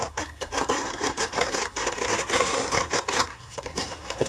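A pen rubbed back and forth along a white foam-board panel in quick rough strokes, marking it, that stop a little over three seconds in. Near the end, one light knock.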